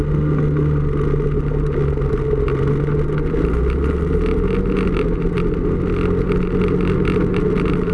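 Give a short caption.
Snowmobile engine running under way.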